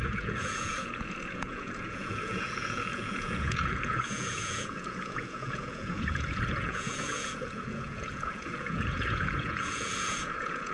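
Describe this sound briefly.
Scuba breathing heard underwater.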